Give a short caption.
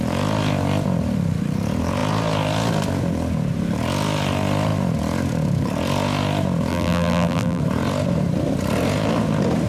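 Off-road vehicle engines, ATVs and UTVs, running and revving hard, their pitch rising and falling continually.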